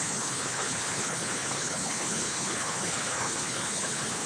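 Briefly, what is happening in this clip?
Steady, unbroken rushing noise with no distinct events, brightest in the high range, starting abruptly at the outset.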